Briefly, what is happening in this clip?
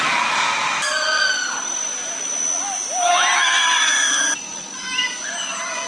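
Riders on a launched straddle roller coaster screaming and shouting as the train runs past.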